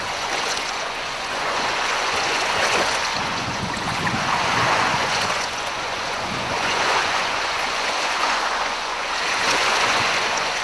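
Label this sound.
waves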